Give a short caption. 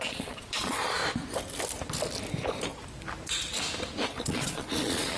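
Close-miked eating sounds: wet chewing and lip-smacking as handfuls of spicy pork and rice are stuffed into the mouth. Fingers squish and scrape the food off a foil-covered table, making irregular clicks and rustles.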